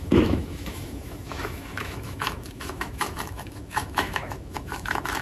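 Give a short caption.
Plastic spice shakers being shaken over a stainless steel pot: faint ticking and rattling.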